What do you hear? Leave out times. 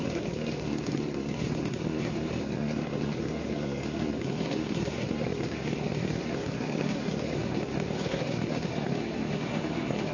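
Echo CS5000 two-stroke chainsaw idling steadily at one even speed after a cleaning and tune-up, running quietly through its stock muffler.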